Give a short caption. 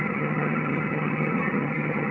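Icom IC-7300 HF transceiver on 40 m LSB, noise blanker off, playing heavy interference through its speaker: a steady, nasty rasping noise filling the receive passband, with faint regular clicks. The owner thinks it may come from central-heating timers nearby but is not sure.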